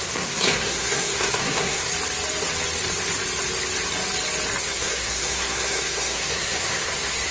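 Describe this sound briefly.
Cornmeal-breaded oysters deep-frying in canola oil in a stockpot: a steady bubbling sizzle of oil frying hard.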